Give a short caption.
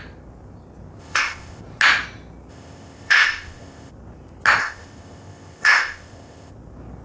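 Tok Sen wooden mallet striking a wooden wedge held against the neck and shoulder.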